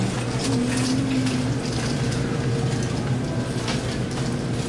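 Grocery store background noise: a steady low hum with scattered clicks and rattles.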